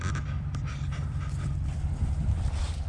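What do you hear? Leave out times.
A vehicle engine running at a steady low idle.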